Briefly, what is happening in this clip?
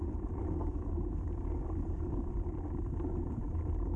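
Steady, loud rumble of wind buffeting a rider-worn camera's microphone, mixed with the tyre noise of a mountain bike rolling over a dirt track.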